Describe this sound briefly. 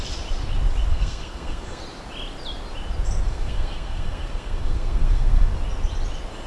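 Blue-and-white flycatcher and other forest birds.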